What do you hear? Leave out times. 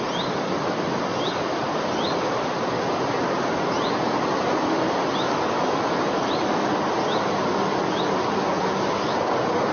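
Honeybee buzzing as it forages on flowers, a low hum that comes and goes, over steady outdoor hiss.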